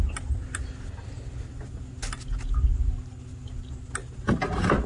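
A steady low hum with scattered light clicks and taps, and a few louder knocks near the end.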